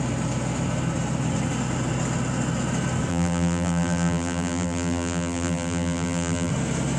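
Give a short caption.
MAZ-105 city bus heard from inside the passenger cabin while driving: a steady diesel engine drone under tyre noise from the wet road.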